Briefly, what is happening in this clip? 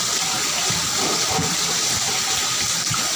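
Eating rice and pumpkin curry by hand: fingers mixing food on a steel plate and chewing, heard as scattered faint clicks and smacks over a steady hiss.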